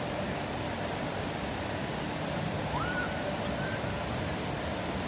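Steady rushing of flowing river water, an even noise with no break.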